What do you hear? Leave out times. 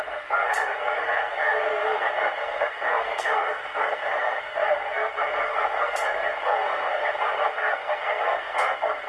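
Weak FM voice transmission from a 2-metre echolink station, heard through a Yaesu transceiver's speaker as narrow, band-limited radio audio mixed with hiss, its strength rising and falling as the signal fades.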